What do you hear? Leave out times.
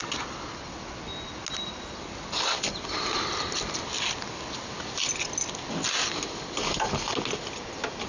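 Irregular sharp clicks and light metallic jangling rattles, in scattered clusters, from hands handling keys and fittings in a car's interior.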